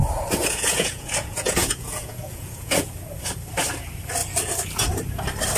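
Metal shovels scraping and striking stony soil: a string of irregular sharp scrapes and clinks.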